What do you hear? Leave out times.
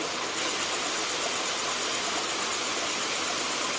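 Steady hiss and trickle of aquarium aeration: air bubbles from an air line in a box filter rising and breaking at the water surface.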